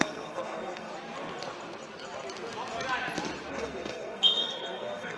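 Spectators talking in a sports hall, with a ball kicked hard on the court just after the start, then a referee's whistle blown once, briefly, a little past halfway through, as a player goes down.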